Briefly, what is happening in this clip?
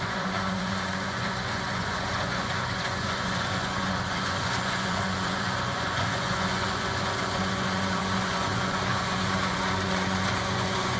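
Chaany 900 self-propelled forage harvester running under load as it cuts and chops a standing fodder crop: a steady engine drone under a dense rush of noise. It grows gradually louder.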